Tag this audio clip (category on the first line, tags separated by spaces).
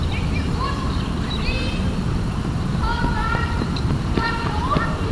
Soundscapes > Nature
artistic-intervention field-recording raspberry-pi